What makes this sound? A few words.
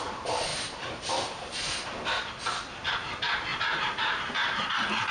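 dog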